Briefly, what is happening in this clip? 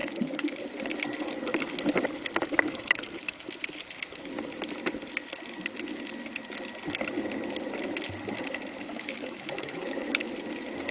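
Underwater sound picked up by a camera submerged over a coral reef: a steady wash of water with a constant crackle of faint clicks and a faint steady high tone.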